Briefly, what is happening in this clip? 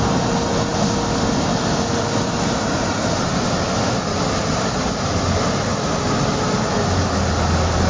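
Sinotruk HOWO tractor unit's diesel engine revving hard under load as it hauls a container trailer up out of deep mud.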